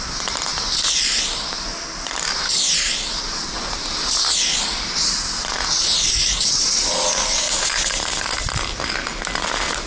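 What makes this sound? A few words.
spray can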